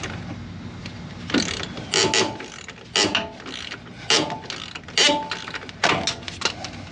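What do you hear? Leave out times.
Hand ratchet wrench clicking in irregular runs, with sharp metal clanks and ringing clinks of tools and hardware, as fasteners come off a pickup truck's front suspension.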